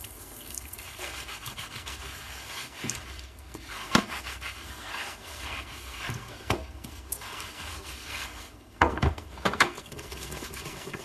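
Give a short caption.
Dishes being washed by hand at a kitchen sink: steady scrubbing and rubbing, broken by sharp clatters of plates and utensils knocking together.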